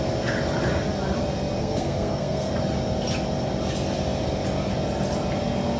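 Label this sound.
train door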